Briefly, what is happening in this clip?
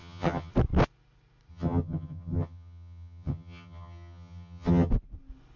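Handling noise of a glass mason jar being held and turned in a hand close to the microphone.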